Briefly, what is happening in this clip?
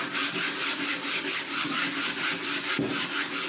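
Sandpaper on a hand sanding block rubbed back and forth along a small strip of wood.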